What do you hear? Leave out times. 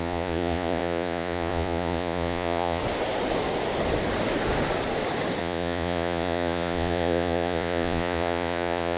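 Sea waves washing onto a sandy beach.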